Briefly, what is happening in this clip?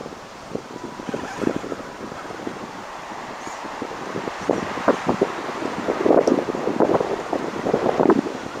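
Axial SCX10 Deadbolt RC crawler working over dry pine needles, dirt and small stones.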